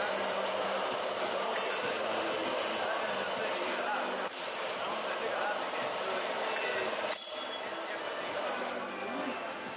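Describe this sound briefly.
Loud, steady din of a busy trade-fair hall, mixed crowd chatter and running machinery.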